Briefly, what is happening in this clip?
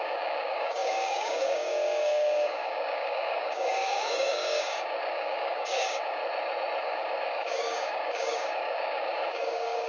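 Small electric motors and gearboxes of a Huina RC wheel loader whirring in repeated short, irregular runs as it drives and works its bucket, over a continuous background noise.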